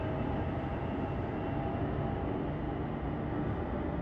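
NS Sprinter New Generation electric train pulling away from an underground platform into the tunnel: a steady running noise of wheels and traction, echoing in the underground station.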